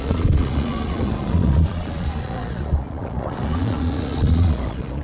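Noise on board a fishing boat: a low rumble of wind and water with knocks on the deck, the loudest one about half a second in, and a short steady hum near the start and again about three and a half seconds in.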